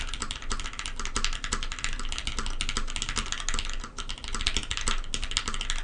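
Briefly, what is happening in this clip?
Steady, fast typing on a custom mechanical keyboard built with Gateron Ink switches lubed with Krytox 205g0, a UHMWPE plate, a zekk.works Ogre case and GMK keycaps, with a couple of brief pauses.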